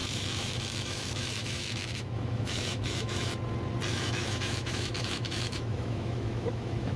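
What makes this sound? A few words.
welding arc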